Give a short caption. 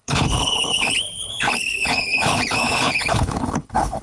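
Cordless 12-volt drill-driver run in short bursts, driving a screw into a car's heater pipe fitting.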